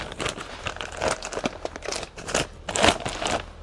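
Clear plastic bag crinkling in irregular crackles, louder about a second in and again near three seconds, as a red silicone intake coupler is handled and pulled out of it.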